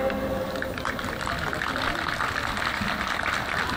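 A bowed string trio's last note dies away at the very start, leaving faint open-air crowd ambience with scattered small clicks and a low hum.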